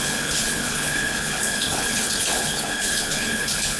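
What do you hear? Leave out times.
Water from a handheld shower running steadily through long hair and splashing into a bathtub, with a steady high tone under the rush of water.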